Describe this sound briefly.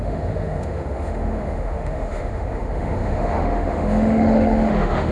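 A Lada Niva's engine revving up and down as it churns through deep mud on a rutted track, wheels slipping. It grows louder as the car draws close.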